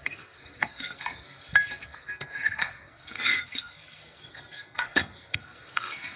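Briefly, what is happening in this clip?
Fired clay bricks clinking and knocking against each other as they are set by hand into a herringbone brick floor.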